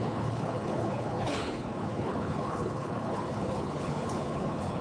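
Meitetsu 6800 series electric train running along the line, heard from inside the front car: a steady rumble of wheels and running gear, with a thin steady tone and a few faint clicks.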